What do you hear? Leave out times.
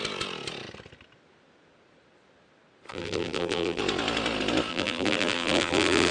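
Stihl two-stroke chainsaw being started.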